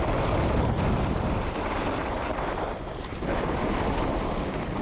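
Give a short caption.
Wind rushing over the microphone together with the hiss and scrape of skis carving down groomed snow at speed.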